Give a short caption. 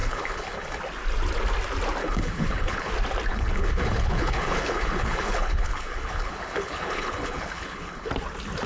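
River water rushing steadily, with irregular gusts of wind buffeting the microphone.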